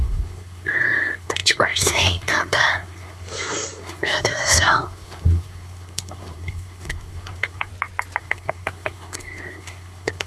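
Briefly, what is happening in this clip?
Close-miked ASMR whispering and mouth sounds.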